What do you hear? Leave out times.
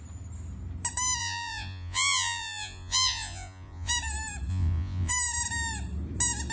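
Pink rubber squeaky toy ball squeaking in quick clusters of two to four as a puppy bites and chews it, each squeak dropping in pitch.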